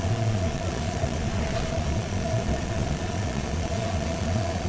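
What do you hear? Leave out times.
Night-train passenger coach running along the track, heard from inside.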